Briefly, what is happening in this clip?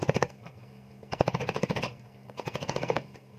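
Sharp chisel worked in repeated strokes along the edge of a large timber block. Each stroke is a quick chattering rattle of about a dozen ticks, and there are five strokes with short pauses between them.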